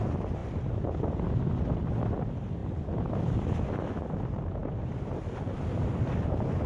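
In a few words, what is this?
wind and water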